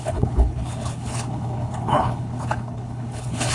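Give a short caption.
Hands fitting plastic figure parts together: light clicks and taps.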